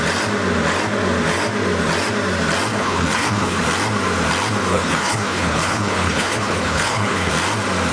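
Diesel engine of a home-built mini tractor puller running steadily, with a regular pulsing beat a little over two times a second.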